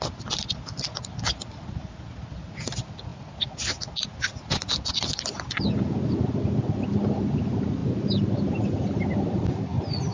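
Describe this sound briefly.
A cat's claws scratching and clicking on tree bark, a quick run of sharp scrapes.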